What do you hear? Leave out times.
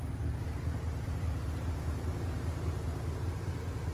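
Pickup truck's engine idling steadily, a low even rumble.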